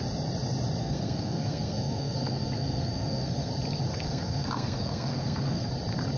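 Steady low roar of a hose-fed gas canister camping stove burning, with hot water poured into a titanium mug and a few faint splashes partway through.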